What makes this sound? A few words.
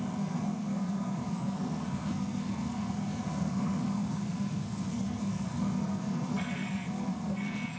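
bird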